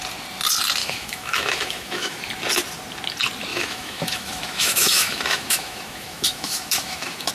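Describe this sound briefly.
Close-up eating sounds: chewing and biting, with irregular sharp clicks and scrapes of food and dishes throughout.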